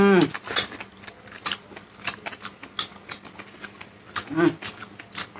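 Close-up eating sounds from people eating noodles and squid: a brief steady hummed voice at the very start, then wet chewing and sharp mouth clicks throughout, with a couple of short vocal squeaks near the end.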